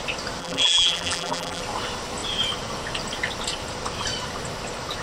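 A young blue jay gives one short, harsh call about half a second in, followed by a couple of much fainter, shorter calls. Faint scattered ticks and chips sound in the background.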